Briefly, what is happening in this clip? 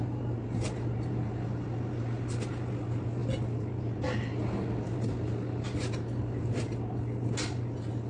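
Cleaver chopping meat on a cutting board.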